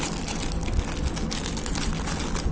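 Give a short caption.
Clear plastic packaging bag crinkling and rustling as it is handled and opened around a phone case.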